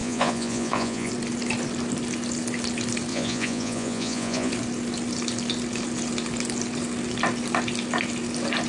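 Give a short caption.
Oil sizzling in a frying pan around egg-filled green bell pepper rings.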